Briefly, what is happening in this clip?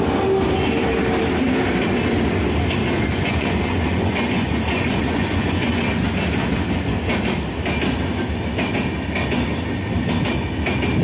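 Express train with a WAP7 electric locomotive and LHB coaches passing at speed.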